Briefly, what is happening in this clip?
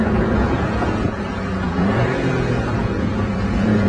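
Honda Beat's small three-cylinder engine heard from inside the cabin while driving.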